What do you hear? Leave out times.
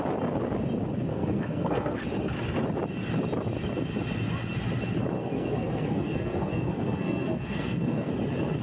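Car engine running with road and wind noise, heard from inside the moving car.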